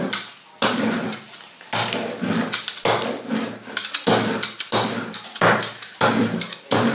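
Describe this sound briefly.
A hand-held rubber brayer rolled back and forth over a sheet of paper on a painted plate, pressing the paper down to take a monoprint.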